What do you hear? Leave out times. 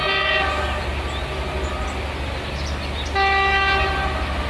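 Two blasts of a diesel locomotive's horn.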